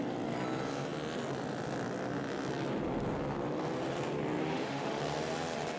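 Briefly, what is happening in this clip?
Many 150cc four-stroke underbone race motorcycles revving together, a dense mix of engine notes rising and falling.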